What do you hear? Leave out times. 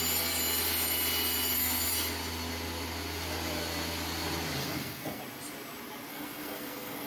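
HOMAG Profi BMG 211 CNC machining centre running.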